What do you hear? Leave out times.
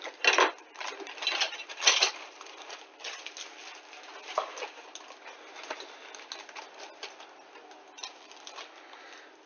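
Clear plastic bag crinkling and rustling as plastic model-kit sprues are handled and pulled out of it, with sharp clicks of the hard plastic sprues knocking together.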